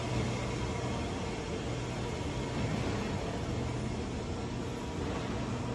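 Kawasaki Nippon Sharyo C751B electric metro train running slowly into the platform as it brakes towards a stop, with steady rumble and rail noise and a faint whine fading early on.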